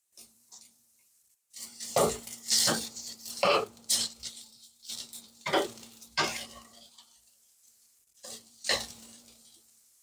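A spatula scraping and knocking against a wok as fried rice is stir-fried over a gas flame to reheat it, with some sizzling. Clanks start about one and a half seconds in, come thickly for the next five seconds, and return once more near the end.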